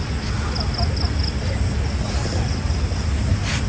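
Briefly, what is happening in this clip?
Insects chirping faintly in a high pulsing trill over a low steady rumble.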